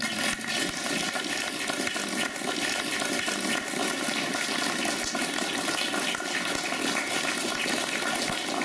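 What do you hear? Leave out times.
Audience applauding.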